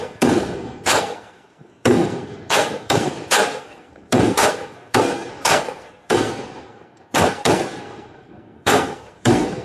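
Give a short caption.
A multi-shot firework cake firing a long, irregular volley of loud bangs, often in quick twos and threes, each with a short echoing tail.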